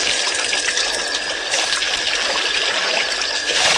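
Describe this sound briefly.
Water splashing and gushing as elephants drink at a waterhole, sucking water up their trunks and spraying it into their mouths, in irregular surges. A thin steady high whine runs underneath.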